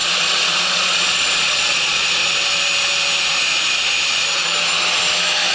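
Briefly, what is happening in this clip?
Angle grinder cutting through a bolt clamped in a bench vise.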